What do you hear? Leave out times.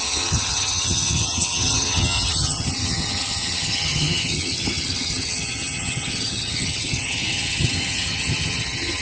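Homemade wood-frame eight-wrap coil tattoo machine running on about 8.8 volts from its power supply.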